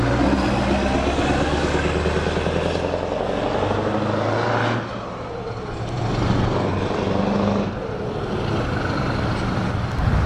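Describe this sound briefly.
Scania 164 580 V8 truck engine on open pipes, pulling away and passing under heavy throttle. The revs rise and fall several times as it works up through the gears, with a few sudden drops in level.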